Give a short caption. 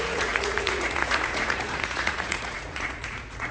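Theatre audience applauding.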